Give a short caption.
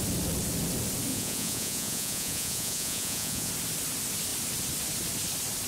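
Heavy rain falling steadily in a thunderstorm.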